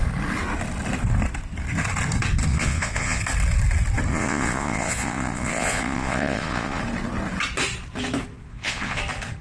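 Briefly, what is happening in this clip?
Skateboard wheels rolling over rough asphalt, a steady grinding rumble.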